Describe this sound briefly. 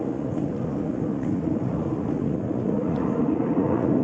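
Aircraft passing overhead.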